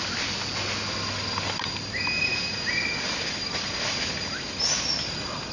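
Tropical forest ambience: a steady high insect drone, with a single sharp click just before two seconds in, two short whistled notes right after it, and a brief high call about five seconds in.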